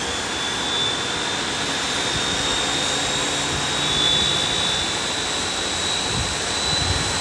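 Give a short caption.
Boeing 737 MAX 8's CFM LEAP-1B turbofan during engine start.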